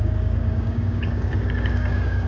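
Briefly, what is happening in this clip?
On-board sound of an ADL Enviro400 MMC double-decker bus under way. The engine drone rises and falls in pitch as the bus accelerates and changes gear, against a constant rattle and clicking of the interior fittings.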